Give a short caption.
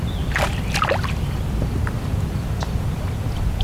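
A hooked small fish splashing at the pond surface as it is reeled in.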